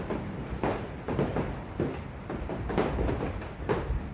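Irregular soft taps, roughly one or two a second, over a faint steady hiss.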